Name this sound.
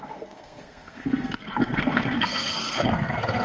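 underwater bubbles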